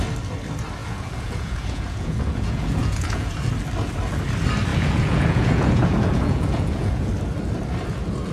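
A deep, noisy rumble that swells to its loudest around the middle, then eases and cuts off suddenly at the end.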